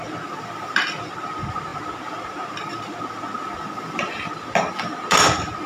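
Cake-decorating tools, a palette knife and a plastic scraper, being picked up, set down and knocked against hard kitchen surfaces: a few sharp clinks, the loudest about five seconds in.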